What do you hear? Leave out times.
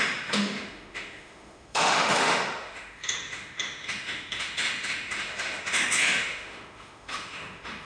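Metal clanks and clicks of an open-end wrench and bolts as the bolts holding a drilling alignment fixture to an engine block are loosened and taken out.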